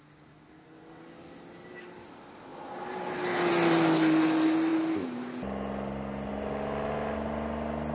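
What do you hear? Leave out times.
Porsche 911 GTS flat-six engine running hard as the car passes on a race track.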